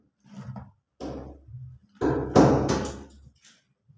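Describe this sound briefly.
Petai (stink bean) pods being split open and shelled.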